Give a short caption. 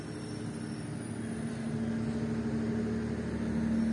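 Long passenger train rolling slowly past close by: a steady rumble of coach wheels on the rails.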